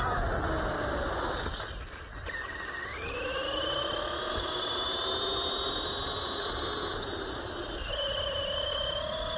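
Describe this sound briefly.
RC car's electric motor whining, its pitch rising and falling with the throttle as the car speeds up and slows.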